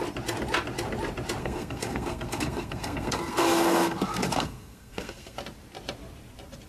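Epson EcoTank ET-7700 inkjet printer printing a sheet of card stock: mechanical whirring and clicking of the print head and paper feed, with a louder whir about three and a half seconds in. It then falls quieter, with only occasional clicks.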